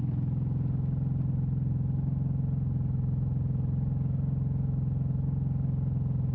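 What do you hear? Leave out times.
Kawasaki Brute Force 750 ATV's V-twin engine running steadily under load as it tows a small boat on a rope through shallow water.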